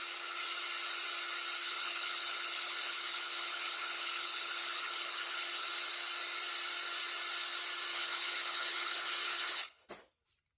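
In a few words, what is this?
cordless drill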